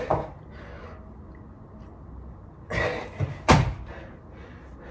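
Thuds and hard breaths from a person doing three-pump burpees on an exercise mat: a noisy burst at the start, another about three seconds in, then one sharp, heavy thud just after it, the loudest sound, as the body drops to the mat.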